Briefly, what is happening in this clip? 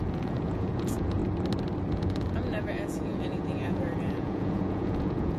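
Steady low road and engine rumble inside the cabin of a moving car.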